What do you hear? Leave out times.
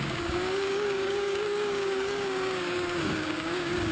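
Hexacopter's electric motors and propellers buzzing steadily as it flies, heard from the onboard camera, the pitch rising and falling with the throttle.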